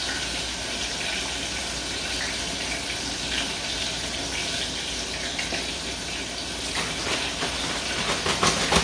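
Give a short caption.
Fish fillets frying in hot grease, a steady sizzle.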